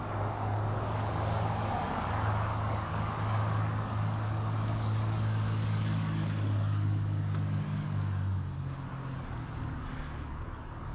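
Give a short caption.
Steady wind and road noise from a bicycle ride along a street.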